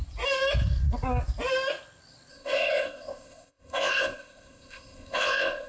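Chickens calling: short, wavering squawks repeated about once a second, some in quick pairs, with a low rumble under the first two calls.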